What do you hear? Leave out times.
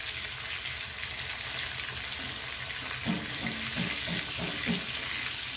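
Katla fish steaks sizzling steadily as they shallow-fry in hot oil in a metal kadai. A metal spatula clicks and scrapes against the pan a few times as the pieces are turned.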